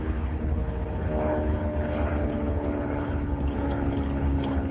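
Chrysler 300C's Hemi V8 idling steadily with the hood open: a low rumble under a steady hum.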